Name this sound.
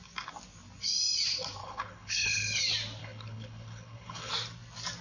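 baby monkey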